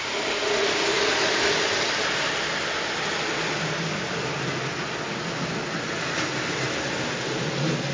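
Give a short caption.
Custom ERTL big-rig HO slot trucks running on plastic slot car track: a steady whir of small motors and pickups on the rails, swelling and fading as the trucks come round.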